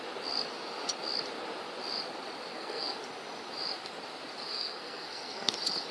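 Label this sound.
insect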